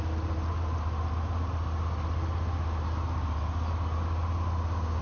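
Quad bike (ATV) engine running steadily, a deep even drone, as it rolls slowly over a wet, muddy road.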